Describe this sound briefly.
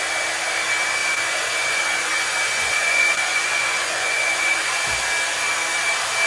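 Revlon One-Step hot-air brush dryer running on its low setting: a steady blowing hiss with a thin, high motor whine.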